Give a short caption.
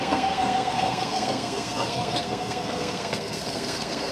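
Inside a 205-series electric train: the wheels rumble and clatter over the rails while a whine falls steadily in pitch as the train brakes into a station.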